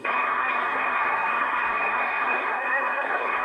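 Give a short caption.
A steady low hum with a few light clicks.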